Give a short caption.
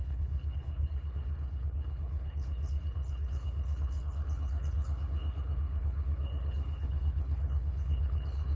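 Steady low vehicle rumble that holds even throughout, with a faint high whine and a few short, high, falling chirps over it.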